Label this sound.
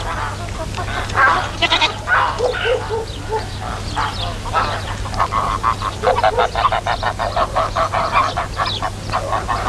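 goat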